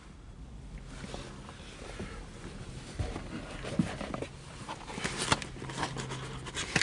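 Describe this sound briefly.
Cardboard sandwich box being handled and opened.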